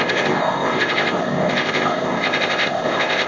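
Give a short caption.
V8 car engine revving hard during a spinning display, its note rising and falling.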